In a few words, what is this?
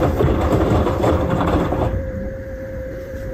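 washing machine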